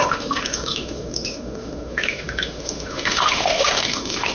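Water dripping and trickling back into a glass bowl as soaked dried pollock shreds are squeezed out by hand, in irregular drops with a heavier run of splashes about three and a half seconds in.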